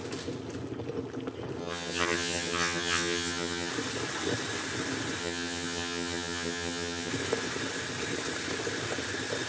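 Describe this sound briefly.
Chicken soup simmering under the lid of an aluminium pot on the retained heat of a switched-off hot plate, a steady low bubbling.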